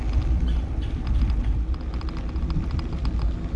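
Wind buffeting the microphone and tyre rumble on a paved road while riding a bicycle, with a fast, even ticking from about halfway through.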